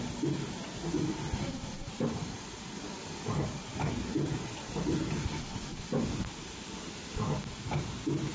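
N95 folding mask machine running: a very high-pitched whine comes on three times, about every four seconds, for a second or so each, as the ultrasonic welders bond the head loops. Between and under the whine come steady mechanical clacks and knocks from the line.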